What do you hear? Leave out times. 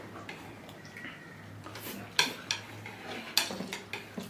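Chopsticks clicking and scraping against a bowl while noodles are eaten: scattered, irregular light taps.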